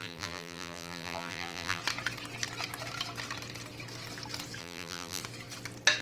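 Raw eggs being beaten by hand in a plastic bowl: liquid swishing with a run of small scraping clicks from the utensil against the bowl. Near the end come a few sharper, louder clicks.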